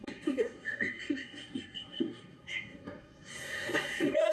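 A woman and a man laughing hard, in short breathy bursts about three a second. The laughter grows louder about three and a half seconds in.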